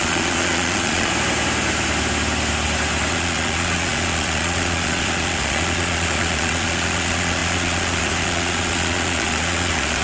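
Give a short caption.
Genie S-85 telescopic boom lift's engine running steadily at idle.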